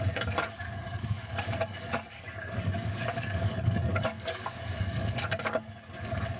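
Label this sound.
wind noise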